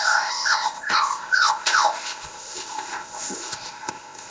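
Five-week-old Pomsky puppy whimpering: a string of short, high whines, each falling in pitch, over the first two seconds. After that it fades to faint scuffling.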